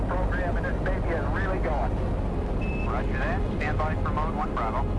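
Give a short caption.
Steady, loud deep rumble of a Saturn V's rocket engines during liftoff and ascent.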